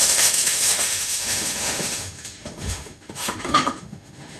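Packaging being unwrapped: a dense crinkling and rustling for about two seconds, then a few light knocks and clicks as a small product box is handled.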